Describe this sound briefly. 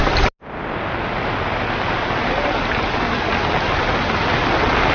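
Heavy rain falling steadily, an even hiss.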